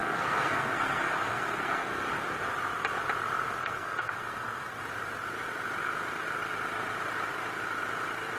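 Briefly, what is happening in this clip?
Mash Cafe Racer 250 motorcycle engine running under way, heard from an on-board camera with steady wind rush.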